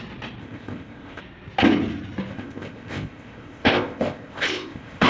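Four sharp plastic knocks of PVC drain-pipe fittings being handled and pushed together, one about one and a half seconds in and three more close together near the end.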